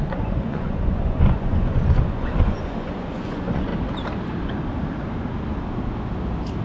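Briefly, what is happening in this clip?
Wind buffeting the microphone of a moving bicycle, heard as a gusty low rumble over city traffic noise.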